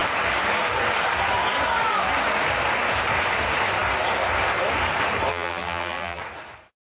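Audience applauding, with voices calling out over the clapping. It fades and cuts off abruptly to silence shortly before the end.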